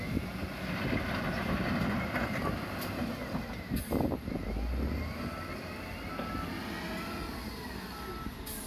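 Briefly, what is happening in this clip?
Heavy diesel engines of dump trucks and earthmoving machines running and revving, rising and falling in pitch.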